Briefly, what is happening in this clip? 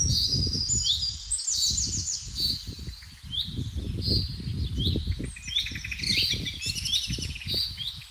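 Several small birds chirping and trilling, many short high calls overlapping, over a low, uneven rumble.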